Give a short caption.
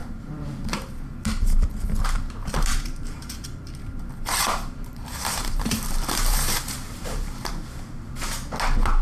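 Sealed hockey card boxes and packs being torn open and handled: wrappers tearing and crinkling in short, irregular rustling bursts.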